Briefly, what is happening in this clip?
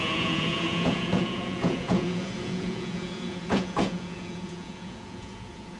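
A TfL Rail Class 345 electric train pulling away from the platform.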